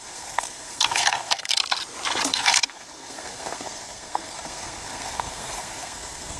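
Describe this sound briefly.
Mountain bike pushing through overgrown brush.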